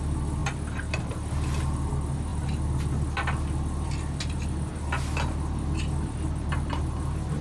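A steady low motor hum runs throughout, with scattered sharp clicks as small ceramic tiles are handled, knocked together and set down on a countertop.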